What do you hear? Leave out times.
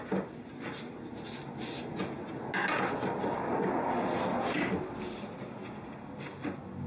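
Ryobi table saw running with a steady whine as a plywood crosscut sled is pushed through the blade.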